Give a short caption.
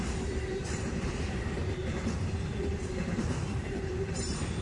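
Norfolk Southern double-stack container freight train approaching and passing close by.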